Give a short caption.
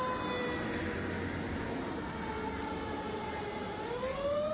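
2010 KME fire engine pulling out with a low engine rumble.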